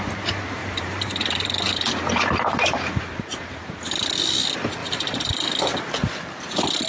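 Sailboat winch ratcheting in three runs of rapid clicking as a line is winched in, with scattered knocks of gear on deck between them.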